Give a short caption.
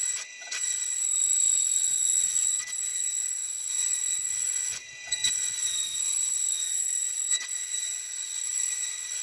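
CNC router spindle running with a steady high-pitched whine.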